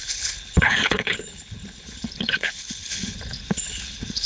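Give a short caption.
Plastic bag rustling in the hand and footsteps crunching through leaf litter and undergrowth, irregular and uneven.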